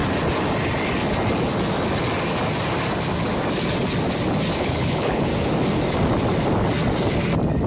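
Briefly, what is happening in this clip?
Jet engines of A-10 Thunderbolt II attack jets (General Electric TF34 turbofans) running on the ground: a steady rushing noise with a thin high whine.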